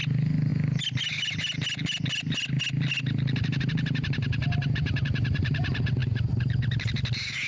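White-throated kingfisher nestlings giving rapid, repeated chittering begging calls, quickening after a few seconds. A steady low hum runs underneath.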